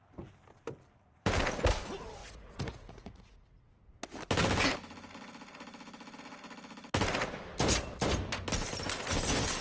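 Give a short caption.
Movie gunfight with rapid rifle fire.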